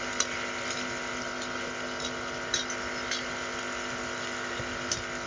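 Potato, pea, carrot and fenugreek curry sizzling and steaming in a steel karahi on a gas stove: a steady hiss with a faint hum beneath it and a few scattered small crackles.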